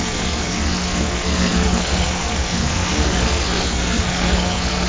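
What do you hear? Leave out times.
Police helicopter cabin noise: a steady loud hiss with a fast low rotor beat and a steady hum under it.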